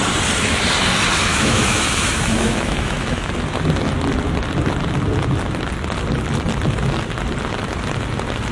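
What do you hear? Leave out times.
Heavy rain falling steadily on pavement and surfaces.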